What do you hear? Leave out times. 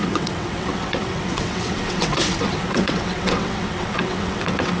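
A screwdriver and wrench tightening a bolt through a kayak anchor mount bracket: scattered sharp clicks and ticks of the tools at irregular intervals.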